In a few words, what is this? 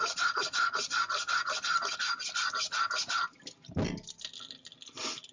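whetstone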